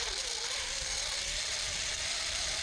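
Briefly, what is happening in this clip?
Zip-line pulley trolley running along its steel cable, a steady rushing whir with a faint whine that climbs slightly in pitch.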